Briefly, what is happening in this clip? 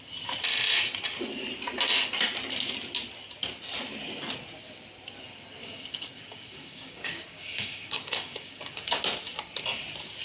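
Plastic slime jars and small plastic toy figures being handled and set down on a granite countertop: scattered clicks and knocks.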